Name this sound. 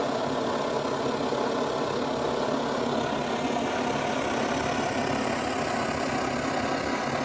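pressure stove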